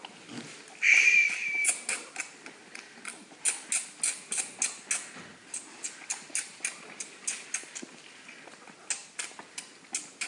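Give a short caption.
Young lamb sucking milk from a bottle teat.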